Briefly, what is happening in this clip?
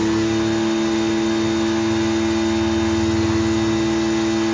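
Kawasaki ACK 302 pressure washer running with a steady hum and the hiss of its spray.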